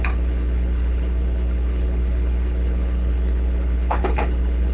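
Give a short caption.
Steady low electrical hum, with a few small clicks and taps from hands working at the craft table.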